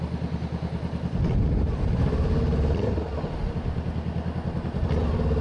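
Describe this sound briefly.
Honda CBR500R's parallel-twin engine running at low speed in town traffic, heard from on the bike. It runs steadily.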